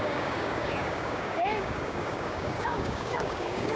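Ocean surf washing up the beach in a steady rush. Over it come a few short, high-pitched voice cries, the loudest about one and a half seconds in.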